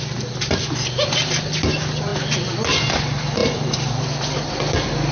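Players' hands slapping a light inflatable air-volleyball back and forth in a rally: about five sharp smacks at uneven spacing, roughly a second apart, the loudest near the middle.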